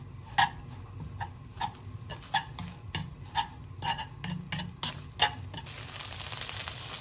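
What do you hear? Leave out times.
Seaweed stems stir-fried in a wok.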